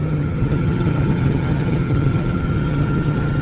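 Invacar three-wheeler driving along, heard from inside its small cabin: a steady engine drone with a thin, high steady whine over it, building slightly in the first second and then holding even.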